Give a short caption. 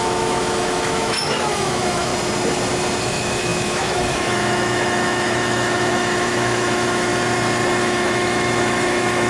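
Logemann 345-AT two-ram baler's hydraulic system running loudly under load, a steady pump whine whose pitch shifts a couple of times. A few sharp metallic clanks ring out over the noise.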